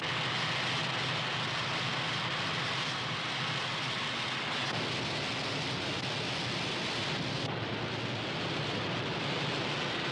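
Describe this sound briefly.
Newspaper rotary printing presses running at speed, printing from lead plates: a loud, dense, steady mechanical din with a low hum beneath.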